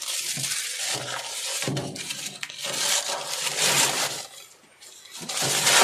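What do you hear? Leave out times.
Old newspaper lining being crumpled, torn and pulled out of a trunk by hand, with cloth rustling.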